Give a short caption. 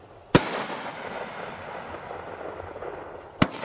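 Aerial shots from an American Intensity multi-shot consumer firework cake.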